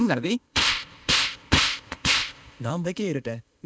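Four sharp cracks with short hissing tails, about half a second apart, like whip cracks, between snatches of men's speech.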